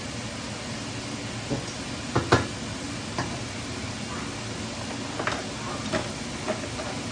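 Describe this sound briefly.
Cooking on a stove: a steady sizzling hiss.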